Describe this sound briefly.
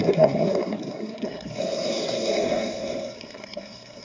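Scuba diver breathing through a regulator underwater.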